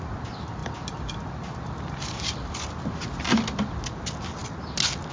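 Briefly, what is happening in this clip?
Handling sounds while planting: a few short clicks and knocks from a hand trowel working soil and a plastic watering can being picked up, over a steady low background rumble. Faint bird chirps come and go.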